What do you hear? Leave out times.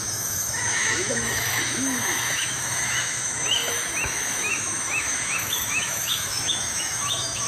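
Tropical rainforest ambience: a steady high-pitched insect drone.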